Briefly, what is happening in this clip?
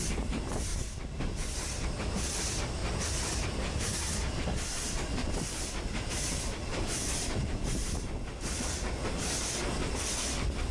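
Austerity 0-6-0 saddle tank steam locomotive working along the line.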